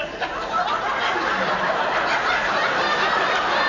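A live theatre audience laughing, the laughter swelling about half a second in and then holding steady.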